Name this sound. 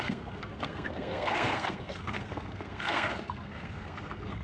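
water splashing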